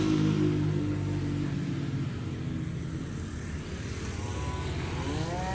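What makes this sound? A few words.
cow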